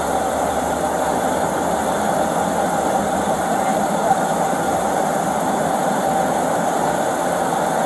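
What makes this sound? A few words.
car engine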